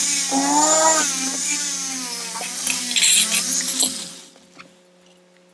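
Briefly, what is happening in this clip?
Handheld rotary tool spinning a small wire wheel, scrubbing paint and crusted grime out of the grooves between the cooling fins of a Thomas 600-8 airbrush compressor's metal housing.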